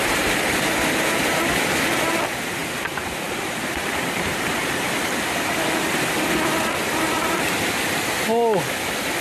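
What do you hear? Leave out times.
Shallow rocky stream running.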